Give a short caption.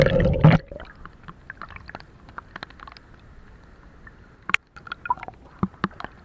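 Creek water sloshing and gurgling against a camera held right at the water's surface, with scattered clicks and knocks.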